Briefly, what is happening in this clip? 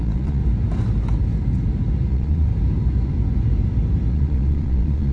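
Steady low rumble of cabin noise inside a Boeing 737-900 on its approach descent: the CFM56-7B engines and airflow over the fuselage heard through the cabin.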